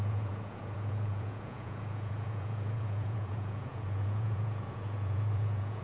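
Low, steady drone of a passing Rhine cargo barge's diesel engine, swelling and fading slightly every second or two, over a faint even hiss.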